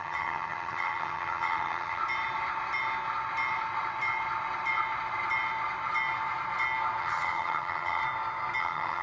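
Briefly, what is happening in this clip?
HO-scale Conrail GE B36-7 model locomotive's sound decoder playing a diesel engine running steadily as the train moves.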